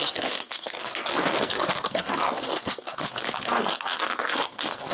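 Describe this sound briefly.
Latex 260 modelling balloons squeaking and rubbing against each other as a long black balloon is twisted and wrapped into white balloon loops.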